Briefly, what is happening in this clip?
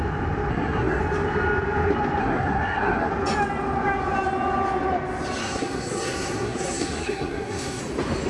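Norfolk Southern manifest freight passing at speed.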